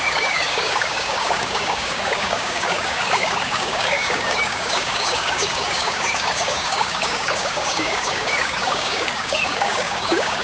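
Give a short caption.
Steady trickle of running water.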